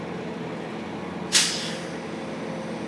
Sound effects > Vehicles
VEHCnst Street Construction Cement Mixer Truck Air Brake Usi Pro AB RambleRecordings 001
This is the sound of a cement mixer's brakes after parking to pour cement for street repair. This was recorded in downtown Kansas City, Missouri in early September around 13:00h. This was recorded on a Sony PCM A-10. My mics are a pair of Uši Pros, mounted on a stereo bar in an AB configuration on a small tripod. The mics were placed in an open window facing the street where some road construction was happening. The audio was lightly processed in Logic Pro, The weather was in the low 20s celsius, dry, and clear.
site, vehicle, cement-mixer, construction-site, cement, concrete, construction, hiss